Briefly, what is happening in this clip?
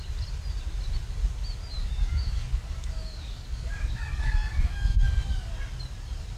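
Chickens and small birds calling: quick chirps throughout.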